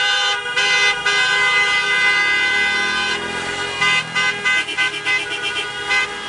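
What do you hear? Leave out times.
Several car horns honking together, overlapping in held blasts broken by short gaps.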